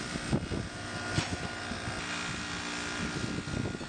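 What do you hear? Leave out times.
Building-site machinery.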